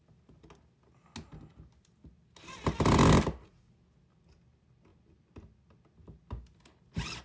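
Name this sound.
cordless drill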